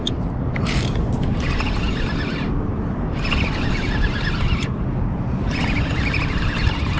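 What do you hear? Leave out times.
Penn Fierce spinning reel being cranked under load against a hooked fish, its gears whirring and clicking in repeated spells. A steady low rumble runs underneath.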